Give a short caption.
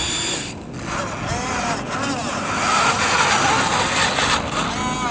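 Small electric gear motors of a radio-controlled toy wheel loader whining in steady pitched tones as the lift arm and bucket move.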